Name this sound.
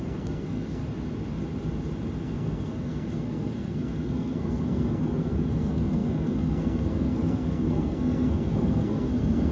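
jet engine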